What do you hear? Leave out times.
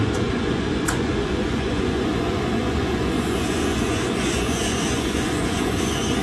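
Sunflower II nail dust collector's suction fan running steadily.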